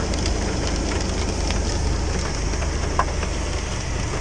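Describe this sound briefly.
Light rain tapping on a car's roof and windshield, heard from inside the cabin: scattered, irregular drop ticks over a steady low hum.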